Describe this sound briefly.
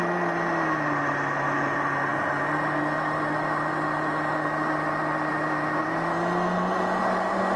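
Tribest Dynapro commercial blender's 2.5-horsepower motor running steadily at low manual speed, blending a melon smoothie.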